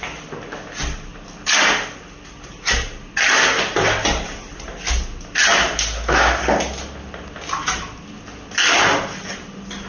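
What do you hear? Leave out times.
Trowel and hand work on a sand-and-cement floor-tile mortar bed.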